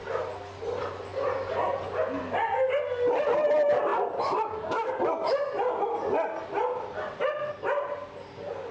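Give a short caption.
Many dogs barking and yelping over one another in a rescue kennel, a continuous chorus of overlapping calls.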